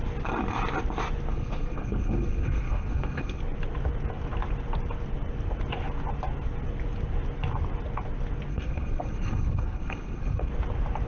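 Seasoning shaken from a shaker onto a thick creamy filling about half a second in, then a spatula stirring and folding the wet mixture in a bowl, with small irregular clicks and soft scrapes against the bowl.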